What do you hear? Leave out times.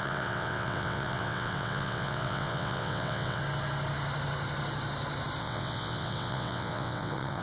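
Fire engine's diesel engine running as the truck drives slowly past close by: a loud, steady low hum with no siren.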